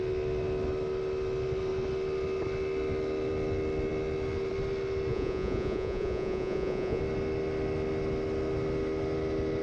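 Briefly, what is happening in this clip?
Small motor scooter engine running steadily under way.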